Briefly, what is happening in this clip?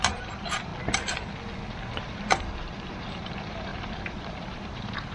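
Cooking gear being handled at a camp stove.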